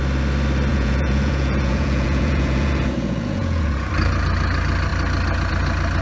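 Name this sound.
diesel engine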